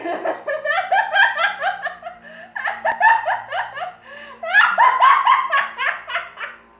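A person laughing hard and helplessly at being tickled by a back massager: high-pitched giggles in quick pulses, in three long fits, the last one quieter.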